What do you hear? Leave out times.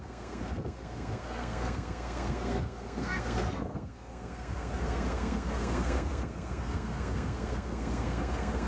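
Wind buffeting the microphone on an open-sided boat under way, with water rushing past the hull and a steady low rumble.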